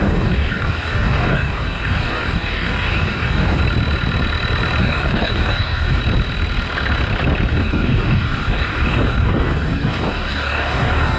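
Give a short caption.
Homemade four-wheel-drive tractor's engine running steadily while the tractor drives with a loaded front-loader bucket, heard close up from the driver's seat.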